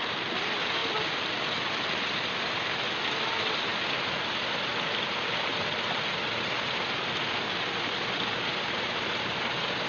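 Shallow river flowing steadily over rocks.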